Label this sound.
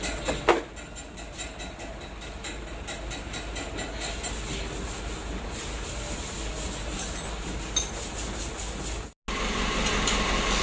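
workshop machine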